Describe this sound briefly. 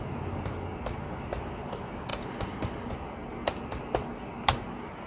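A run of light, irregular clicks and taps over a low steady hum.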